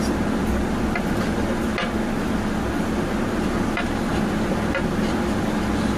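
A whiteboard marker tapping and clicking against the board while writing: about five short, sharp ticks at irregular intervals, the loudest a little before the middle, over a steady low hum.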